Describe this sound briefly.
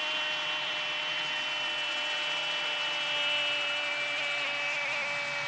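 A television football commentator's long held goal cry, a drawn-out 'goooool' on one high, nearly steady note, with crowd noise under it.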